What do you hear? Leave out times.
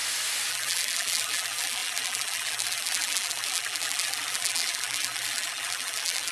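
Marinated beef short ribs frying in a pan: a steady sizzle of meat and marinade in hot oil, with a steady low hum underneath.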